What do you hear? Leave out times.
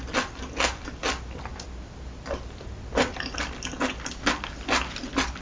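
Close-miked mouth sounds of someone eating jjajangmyeon: wet slurping and chewing of sauce-coated noodles, a dense run of short smacks and clicks.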